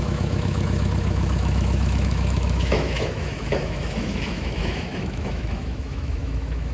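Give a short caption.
Light single-engine propeller plane taxiing at low power.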